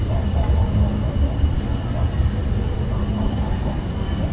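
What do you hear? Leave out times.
Night insect chorus of crickets: steady high-pitched trills.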